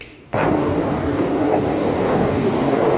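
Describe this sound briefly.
Istanbul metro train arriving at an underground station.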